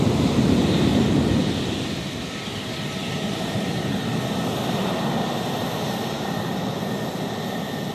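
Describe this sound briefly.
F-16 Fighting Falcon's jet engine at taxi power: a high whine over a steady rush of noise as the fighter taxis past.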